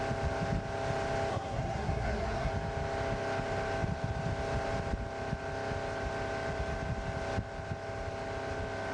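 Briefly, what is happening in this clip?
Tow boat's engine running at a steady towing speed, one unchanging drone, with wind and water rush heard from aboard the boat.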